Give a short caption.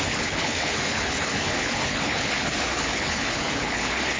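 Hailstorm downpour: a steady hiss of heavy rain and hail falling on garden plants and paving.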